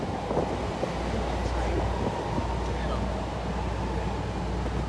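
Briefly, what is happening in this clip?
A CTA Red Line subway train pulling into an underground station.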